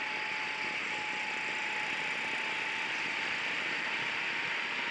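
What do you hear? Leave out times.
Gas-powered racing kart engine heard from on board.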